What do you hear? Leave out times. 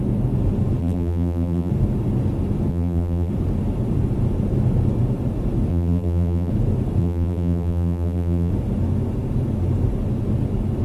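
Car driving on a wet highway, heard from inside the cabin: a steady low rumble of tyres and engine.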